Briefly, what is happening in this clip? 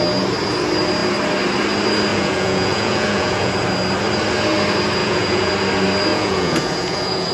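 Bissell MultiClean upright vacuum cleaner running steadily over carpet, its motor giving a steady whine.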